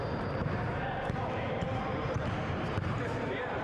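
Basketball being dribbled on a hardwood gym court, with a steady din of voices around it.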